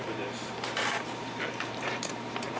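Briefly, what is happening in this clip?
Shop-counter clatter: scattered small clicks and clinks over a steady electrical hum.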